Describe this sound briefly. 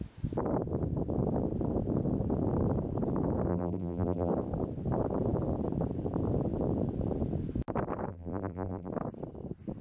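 Footsteps walking on a wet gravel path, in a few stretches of steady walking with quieter pauses between them.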